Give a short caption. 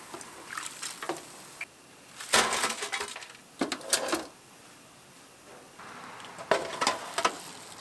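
Scattered knocks and clinks of kitchen utensils and containers over a steady background hiss.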